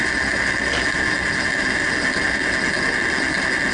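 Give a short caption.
Small DC test motor whirring steadily with a light regular ticking.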